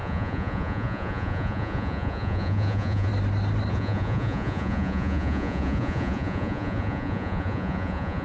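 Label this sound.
traffic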